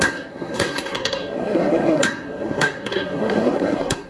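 Hand hammer striking red-hot steel on an anvil: about six ringing blows at uneven intervals, forge-welding the V at the tip of a knife billet closed, over a steady background rush.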